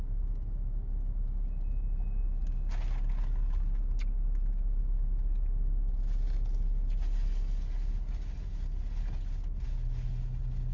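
Steady low hum of a car idling, heard from inside the cabin, with a few brief crackles and rustles as a croissant sandwich is bitten into and chewed.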